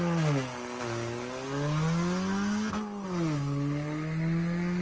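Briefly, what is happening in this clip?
Ford Fusion's engine revving hard in a front-wheel-drive burnout, the revs climbing, holding, and dropping sharply several times as a front tire spins until it smokes.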